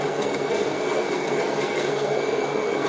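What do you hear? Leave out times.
Upright vacuum cleaner running on suction alone, its brush roll and belt removed: a steady motor hum with a high whine, and a few sharp clicks as popcorn pieces are sucked in.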